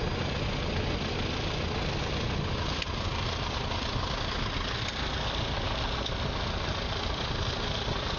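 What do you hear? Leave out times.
Piper Cherokee 140's four-cylinder Lycoming engine and propeller running steadily, heard from inside the cabin.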